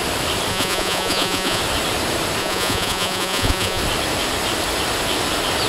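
Steady background noise with a low rumble and faint, short high chirps now and then.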